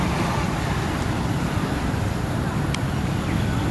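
Steady low rumble of outdoor background noise with a fainter hiss over it, and one short tick about three seconds in.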